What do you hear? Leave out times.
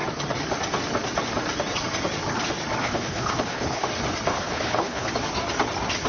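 Russell steam traction engine running: a steady hiss of steam and the rhythmic working of the engine.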